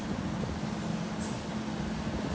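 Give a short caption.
Open-air zoo tram on the move: a steady engine drone over the low rumble of the passenger carriages rolling along the road.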